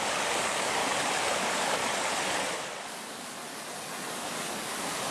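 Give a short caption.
Rushing water of a snow-fed mountain stream over rocks.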